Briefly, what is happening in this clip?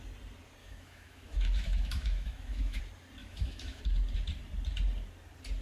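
Typing on a computer keyboard, several quick runs of keystrokes with short pauses between them. Each key press lands with a dull thud as well as a click.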